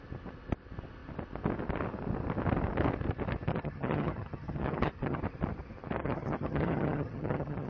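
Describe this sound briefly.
Big KTM adventure motorcycle running at low trail speed over a rough dirt track, with wind buffeting the microphone and frequent knocks and rattles as the bike jolts over ruts and rocks.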